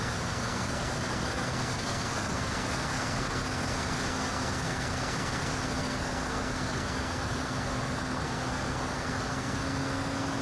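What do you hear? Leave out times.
A motorized watercraft's engine running steadily at speed under a heavy rush of wind and water noise.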